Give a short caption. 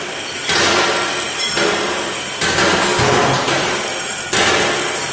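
Motorised scrap-metal kinetic sculpture in the manner of Jean Tinguely running.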